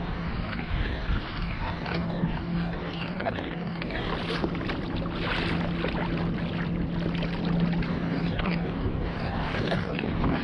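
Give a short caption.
Wind buffeting the microphone and choppy lake water splashing against a kayak's hull as it is paddled through waves, with many small splashes.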